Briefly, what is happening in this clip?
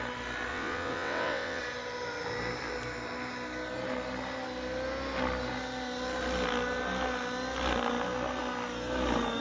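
Two 700-class radio-controlled helicopters in flight, one an Align T-Rex 700 Nitro: a steady engine-and-rotor whine whose pitch wavers up and down as they manoeuvre.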